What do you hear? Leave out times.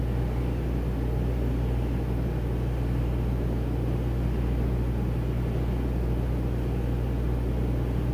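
Steady low hum and rumble of running machinery or ventilation, unchanging throughout.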